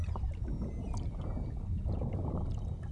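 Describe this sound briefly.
Underwater sound: a steady low rumble and sloshing of water moving past the boat-mounted hydrophone.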